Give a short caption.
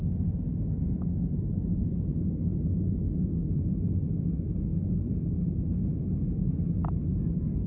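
Steady cabin drone of an Airbus A320neo in flight after takeoff, engine and airflow noise heard inside the cabin at a window seat over the wing, deep and even.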